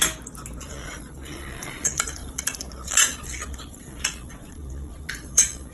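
Metal utensils clinking against dishes: a spoon and a ladle striking a plate and a stainless steel pot, five or six scattered sharp clinks, the loudest about two and a half seconds in, over a low steady hum.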